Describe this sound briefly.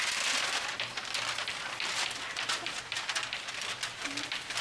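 Sheets of paper rustling and crinkling as they are handled and waved, among scattered small clicks and shuffling.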